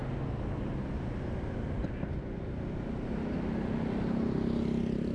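Steady engine and road noise from a motorbike riding along a city street, with a steady engine hum growing louder in the second half.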